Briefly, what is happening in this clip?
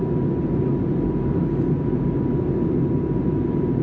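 Boeing 737-800 cabin noise in descent: a steady low rumble of airflow and engines, with a thin steady whine held throughout.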